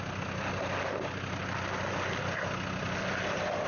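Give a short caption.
Land Rover Defender 110 Td5's five-cylinder turbodiesel running steadily at low revs as it crawls over rock ledges, growing louder as it comes closer. A few sharp knocks sound along the way.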